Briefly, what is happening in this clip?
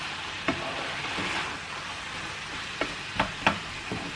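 Vegetables, curry paste and dry rice sizzling in a frying pan while a metal spoon stirs them, with scattered clicks and scrapes of the spoon against the pan.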